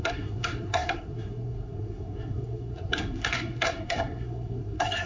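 Irregular light clicks and taps of a kitchen utensil against a plastic measuring cup as thick custard is scraped and poured out, over a low steady hum.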